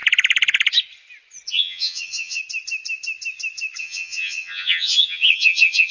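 Birds calling: a fast, loud trill about a second long, then a long run of evenly repeated high chirps, which turn louder near the end.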